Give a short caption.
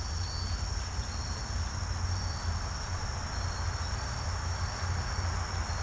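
Evening insect chorus: steady high trilling with a pulsing chirp, over a loud, steady low rumble.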